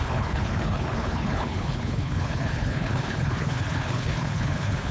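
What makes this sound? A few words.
ambient rumble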